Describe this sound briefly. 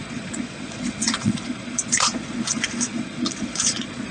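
A handful of faint small clicks and taps from gloved fingers pressing an iPhone 6 Plus logic board and its parts into the phone's metal housing.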